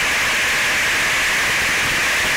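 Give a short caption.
Loud, steady hiss of radio static from the analog FPV video receiver's audio channel, which carries no signal of its own.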